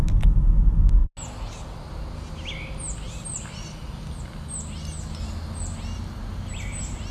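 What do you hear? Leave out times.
A loud, steady low rumble, broken by two abrupt cuts.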